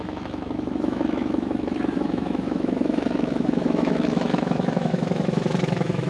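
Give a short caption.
Helicopter passing overhead.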